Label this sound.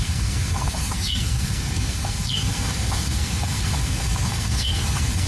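bird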